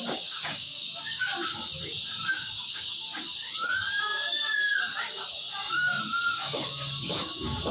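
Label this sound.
insects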